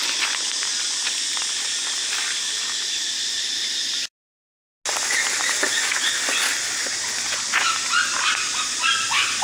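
Young stray puppy whimpering in short high whines in the second half, with small clicks and rustles on gravel, over a steady high hiss. The sound cuts out completely for under a second near the middle.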